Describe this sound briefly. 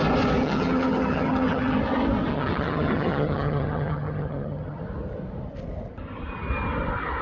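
F-35 Lightning II fighter jet flying overhead, its single turbofan engine giving a loud, steady rumble.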